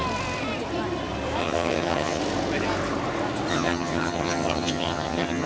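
Distant steady drone of a Hawker Hurricane's Rolls-Royce Merlin V12 engine as the aircraft flies its display, with people's voices talking over it.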